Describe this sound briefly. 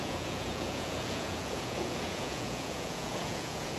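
White-water rapids of a rocky river rushing steadily over stones.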